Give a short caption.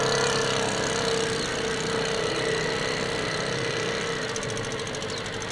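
An engine idling steadily with a constant hum that slowly fades.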